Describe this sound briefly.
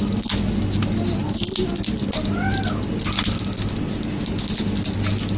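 African grey parrot cracking and crunching the shell of a monkey nut with its beak.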